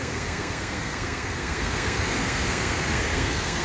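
Steady rushing of a small stream and waterfall flowing over rock, a little louder in the second half.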